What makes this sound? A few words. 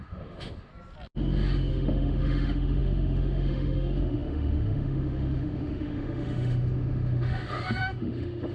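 motor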